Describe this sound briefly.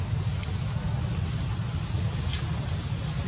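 Outdoor background noise.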